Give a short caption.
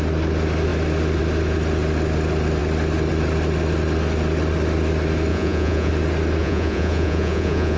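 John Deere 1025R compact tractor's three-cylinder diesel engine running steadily at a constant speed, powering a 47-inch snowblower.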